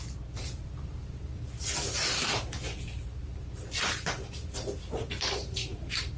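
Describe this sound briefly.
Masking tape ripped off the roll in short pulls and torn into strips, with paper rustling and crackling as it is handled and pressed down.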